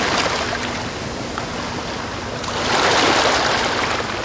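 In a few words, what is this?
lake waves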